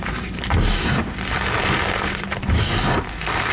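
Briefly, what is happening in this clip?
Hands pressing and squeezing into a deep bed of loose powdered gym chalk: an irregular crunching and crackling that swells a few times.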